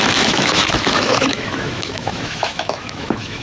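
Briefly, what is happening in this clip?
Person eating crunchy food close to the microphone.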